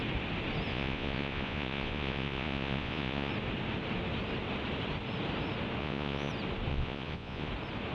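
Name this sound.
bird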